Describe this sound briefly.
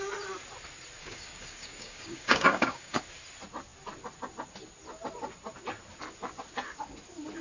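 Domestic fowl clucking in short calls.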